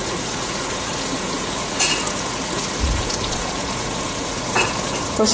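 Strips of beef frying in oil in a pot: a steady, faint sizzle, with a few light knocks.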